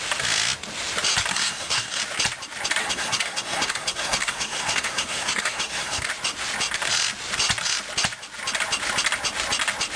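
McCormick-Deering type M 1½ hp single-cylinder stationary gas engine, converted to hit-and-miss governing and set up to run in reverse, started by hand on its flywheel and running with a rapid, continuous string of sharp knocks.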